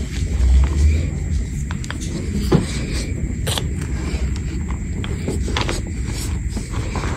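Hands crushing and raking dry, crumbly chunks of blue cornstarch and gym chalk mixed with glitter, with many small crunches and crackles.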